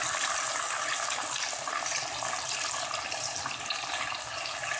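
Chicken stock pouring into a cast iron pot of vegetables frying in hot oil: a steady splashing, sizzling hiss that gets gradually quieter.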